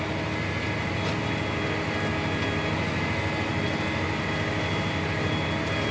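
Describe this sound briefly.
Tractor engine running steadily under load while pulling a plow through the soil, a constant deep engine hum.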